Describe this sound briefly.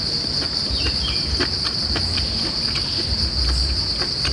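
Insects droning steadily at a high pitch.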